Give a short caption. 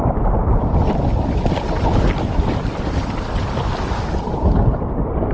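Water rushing and splashing around an inner tube riding down a tube waterslide, heard from the rider's tube. The rush is steady.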